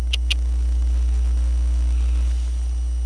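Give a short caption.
A steady low rumble.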